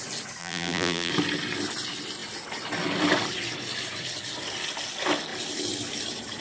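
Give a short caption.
Tap water pouring into a plastic bucket while clothes are hand-washed, scrubbed and wrung in the soapy water, with splashes and sloshing.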